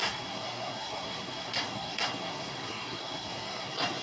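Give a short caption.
Steady hum of a fishing trawler's deck machinery, with frequent sharp knocks and clanks at irregular intervals; a few are much louder than the rest.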